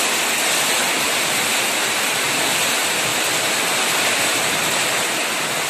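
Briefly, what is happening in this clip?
Heavy rain pouring down on paving and garden plants, a steady, dense hiss with no breaks.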